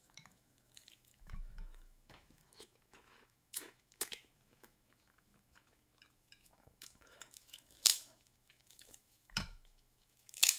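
Snow crab leg shells cracking and snapping as they are broken apart by hand and the meat is pulled out, with close-up chewing in between. The sharp cracks come scattered, the loudest about eight seconds in and two more near the end, with a couple of dull thumps.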